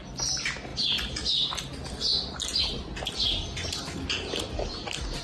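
Short high chirping calls repeat about twice a second, many of them dipping in pitch, with light clicks from someone chewing pizza.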